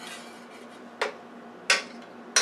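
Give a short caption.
Wire whisk stirring cheese sauce in a metal skillet, a soft scraping.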